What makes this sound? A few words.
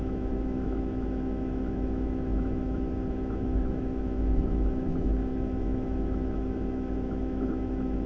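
hum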